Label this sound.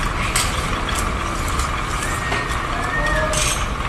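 workshop ambience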